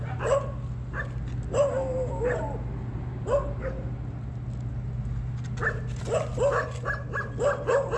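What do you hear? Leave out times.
Dog yipping and whining in short, high-pitched calls that come in clusters.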